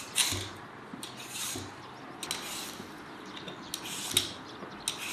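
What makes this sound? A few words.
vegetable peeler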